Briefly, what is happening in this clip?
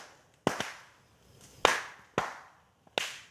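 Burning bamboo culms popping: a long irregular run of sharp, loud cracks, each trailing off in a brief hiss, as air and steam sealed inside the stem segments heat up and burst them open.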